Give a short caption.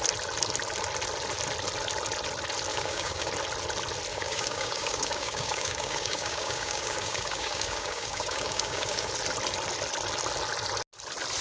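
Chicken karahi gravy simmering and bubbling steadily in a large aluminium pot over a wood fire.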